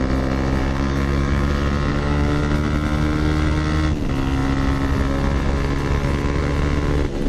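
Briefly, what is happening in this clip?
Bajaj Pulsar NS200 single-cylinder engine heard from the rider's position under hard riding.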